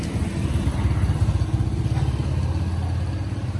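A motor running steadily close by, a low rumble with a fast, even pulse.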